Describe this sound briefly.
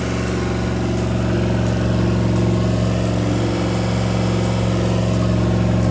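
Freshly overhauled Chrysler 318 V8 marine engine running, blipped up and back down several times.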